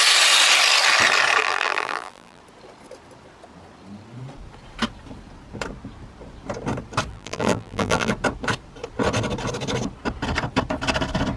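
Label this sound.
angle grinder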